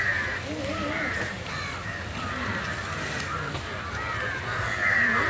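Crows cawing repeatedly, with the loudest calls near the end.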